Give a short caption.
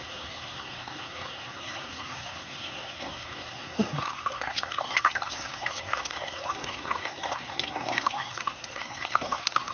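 Water trickling from a bamboo pipe into a plastic basin, with hand splashing as someone washes their hands and legs and rinses their mouth.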